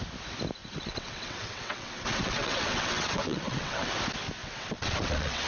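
Wind buffeting the microphone outdoors: an irregular rushing rumble that grows louder in gusts, about one and a half seconds in and again near the end.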